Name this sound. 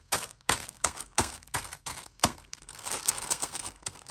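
plastic bag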